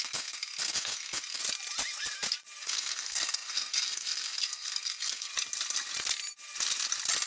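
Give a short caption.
Paint roller working across a ceiling: a dense, sticky crackling of many short clicks.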